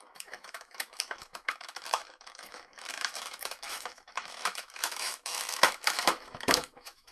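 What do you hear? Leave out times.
Thin clear plastic blister packaging being handled.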